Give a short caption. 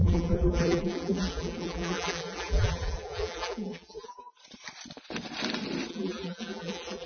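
Footsteps and rustling through dry leaf litter and undergrowth, with birds calling in the background.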